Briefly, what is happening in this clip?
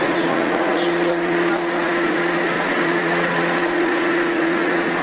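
New York City subway train running through the station, a loud, steady rumble of steel wheels on rail.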